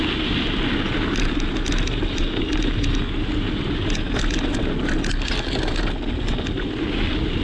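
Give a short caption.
Bicycle tyres rolling over a rough gravel road, picked up by a camera on the handlebar.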